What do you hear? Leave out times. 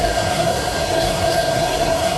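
Forklift whining steadily as its forks lift a loaded pallet of boxes, tilting the stack.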